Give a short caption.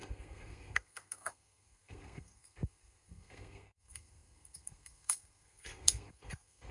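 Irregular sharp plastic clicks and knocks from handling a water filter housing, its ring wrench and cartridge, with low rumbling handling noise between them.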